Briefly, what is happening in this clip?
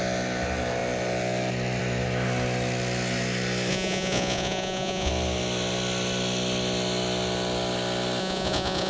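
Gas backpack leaf blower running steadily, its engine drone mixed with the rush of air from the blower tube.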